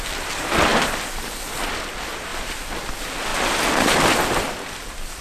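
Wind rumbling on the microphone over the rush of the sea beside a sailing catamaran running under spinnaker, swelling in gusts about half a second in and again around three and a half seconds in.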